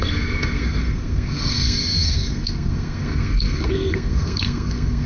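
Brake fluid poured from a small plastic bottle into the plastic master-cylinder reservoir: a faint trickle with a few light plastic clicks and taps, over a low background rumble.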